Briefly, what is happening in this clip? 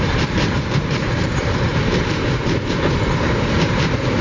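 Train of empty container flatcars rolling past, wheels clacking steadily over the rail joints with a loud, even running noise.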